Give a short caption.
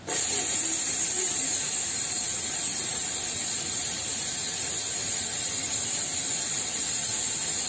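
A man's long, steady hiss: a slow exhalation through the teeth, held until his breath runs out, as a diaphragm-strengthening breathing exercise.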